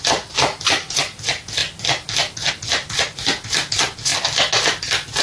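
Deck of tarot cards being shuffled in the hands: a faint, even run of soft card slaps, about five a second.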